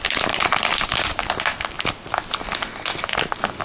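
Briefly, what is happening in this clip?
MRE entrée pouch and its plastic packaging crinkling and tearing as it is handled and opened, a dense run of irregular crackles.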